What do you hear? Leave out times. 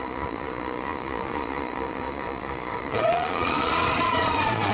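Electric point machine driving the railway switch blades across.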